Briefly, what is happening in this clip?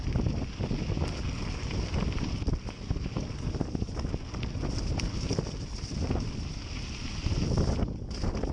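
Wind buffeting the camera's microphone during a fast mountain-bike descent, mixed with the continuous rattle and knocks of the full-suspension bike over rough dirt and stones.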